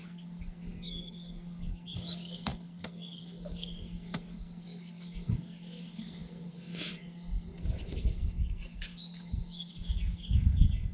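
Scattered high bird chirps and peeps over a steady low hum, with wind buffeting the microphone from about eight seconds in, heavier near the end.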